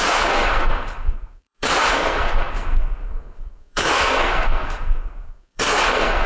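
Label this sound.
gunshot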